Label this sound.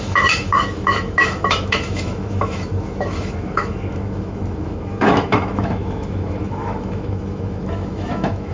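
spoon on pot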